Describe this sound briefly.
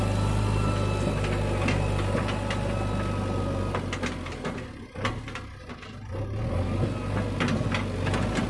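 JCB 3DX Eco backhoe loader's diesel engine running steadily as the machine works, with a strong low hum.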